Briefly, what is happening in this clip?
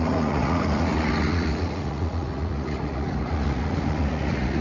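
Ex-SNCF X 72500 diesel multiple unit approaching and passing: its diesel engines run with a steady low hum that grows louder.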